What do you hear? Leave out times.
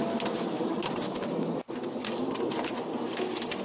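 Scattered metallic clicks and clinks of hand tools working the dirt bike's front axle nut and fork pinch bolts as they are tightened down.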